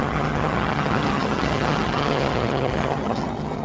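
Pickup trucks driving past on a dirt road: a steady mix of engine and tyre noise, easing off slightly near the end.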